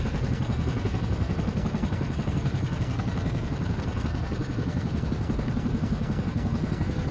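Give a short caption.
Boeing CH-47 Chinook tandem-rotor helicopter running on the ground: a loud, steady, fast chop from its two rotors over the rumble of its twin T55 turboshaft engines.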